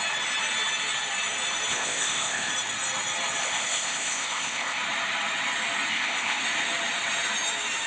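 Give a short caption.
Sawmill saw cutting lengthwise through a red meranti log: a loud, steady whining screech that carries on unbroken.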